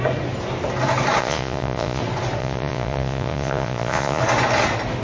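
Shopping cart rolling over a hard store floor, with a steady low hum underneath. The noise swells louder about a second in and again around four seconds.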